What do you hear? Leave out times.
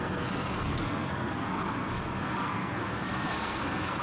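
Cabin noise inside a Mercedes-Benz Sprinter minibus on the move: steady engine hum and road noise, with a few brief louder rushes.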